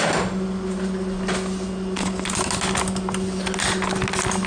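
Handling noise from a camera being picked up and moved: one sharp knock about a fifth of a second in, then a quick run of clicks and knocks from about two seconds in, over a steady low hum.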